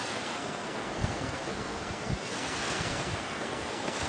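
Steady surf washing on a sandy beach, with wind buffeting the microphone in short rumbling gusts.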